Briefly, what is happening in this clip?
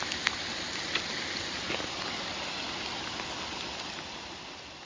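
Steady rain falling.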